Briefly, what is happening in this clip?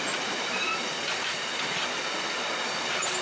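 Freight train of container flat wagons carrying tank containers running past at speed: a steady rumble of wheels on rail with repeated clicks as wheels cross rail joints, and a faint high wheel whine.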